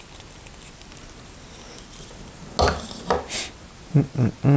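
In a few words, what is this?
plastic toy parts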